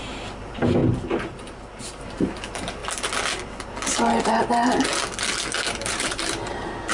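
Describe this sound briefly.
Household sounds away from the microphone.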